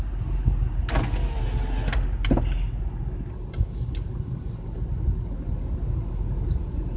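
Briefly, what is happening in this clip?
Low, steady engine rumble heard from inside a car.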